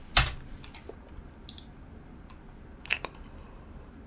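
Scattered clicks of a computer keyboard and mouse, a few separate strokes with the two sharpest about half a second in and about three seconds in.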